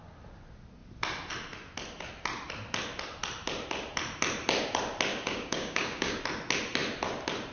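Sparse hand clapping in an even beat of about three to four claps a second, starting about half a second in, each clap ringing briefly in the hall.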